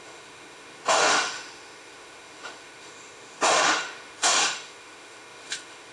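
Three .22 rimfire revolver shots from a Ruger Super Single Six, each with a short echo. The first comes about a second in, then two more about two and a half seconds later, under a second apart. Faint clicks sound between the shots.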